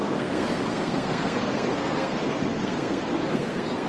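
Steady wash of sea waves against a rocky shore.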